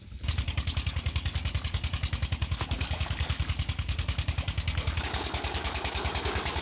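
Single-cylinder Chinese 16 hp 'Peter'-type diesel engine driving a tube-well pump, running with a steady thumping beat of about eight a second that cuts in about half a second in. From about four and a half seconds in, a louder rush of water pouring from the pump's outlet pipe joins it.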